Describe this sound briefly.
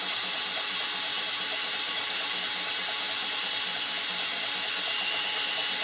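Light clicks and knocks of handling wire and a spool.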